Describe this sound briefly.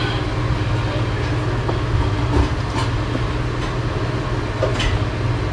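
A steady low machine drone runs throughout, with scattered knocks and clatters of food-prep work in a kitchen.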